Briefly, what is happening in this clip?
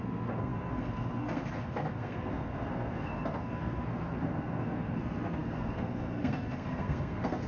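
Onboard running sound of a Kintetsu 5200 series electric train, heard inside motor car Mo 5253: a steady rumble of wheels on rail with a thin high whine over it, and a few rail-joint clicks in the later part.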